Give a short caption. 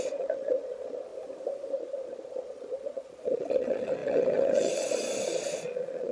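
A scuba diver's breathing heard underwater. It comes as about four breaths, each with a short hiss from the regulator and the bubbling rumble of exhaled air.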